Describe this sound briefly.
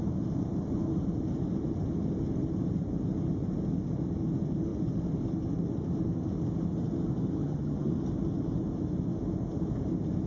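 Steady cabin noise of a Boeing 767-300ER climbing after takeoff: an even, low rumble of jet engines and rushing air, heard from a window seat inside the cabin.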